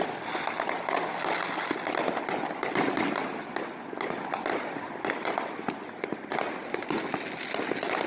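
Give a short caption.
Many fireworks going off at once.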